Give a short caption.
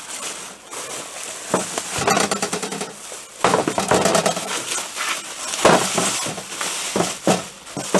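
Bubble wrap and plastic packing rustling and crinkling as wrapped moped side covers are lifted out of a cardboard box and unwrapped, with occasional knocks of the parts and box on the table.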